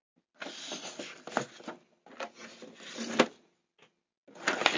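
Handling noise from the recording phone being picked up and moved: three short bouts of rubbing and rustling with knocks, the sharpest knock just before three and a half seconds in.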